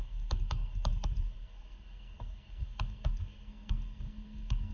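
Stylus pen tapping and clicking on a tablet's writing surface during handwriting: irregular sharp little taps, several a second.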